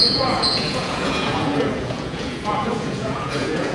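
Two short, shrill referee's whistle blasts about half a second apart, at the start, over crowd chatter echoing in a school gym.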